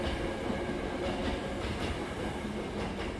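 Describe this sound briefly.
Hankyu 8000 series electric train running past and away, wheels rumbling on the rails with the steady whine of its Toshiba GTO-VVVF traction inverter.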